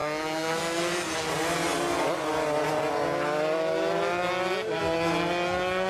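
Several two-stroke underbone race motorcycles running hard on the track, their engine notes repeatedly climbing in pitch and dropping back.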